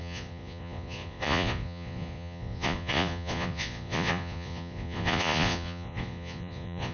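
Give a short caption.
Long-handled loppers worked inside a car's plastic active grille shutter assembly: a string of sharp, uneven clicks and snaps, about seven in all.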